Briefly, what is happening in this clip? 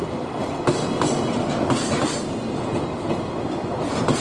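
Freight train of Koki 107 container flat wagons rolling steadily past close by, wheels clacking over the rail joints in a continuous run of sharp clicks.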